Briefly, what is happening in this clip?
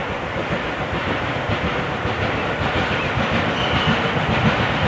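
A steam locomotive working a passenger train as it approaches, its rhythmic exhaust beats growing steadily louder.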